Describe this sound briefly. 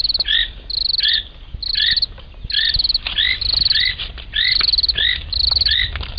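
Night chorus of small calling animals.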